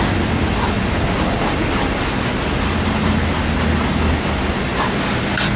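Paintbrush strokes on a stretched canvas, a soft irregular scratchy rubbing as acrylic paint is brushed on, with a few short sharper ticks near the end. A low steady hum runs underneath.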